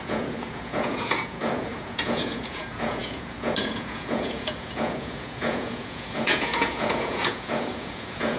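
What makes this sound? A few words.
ticking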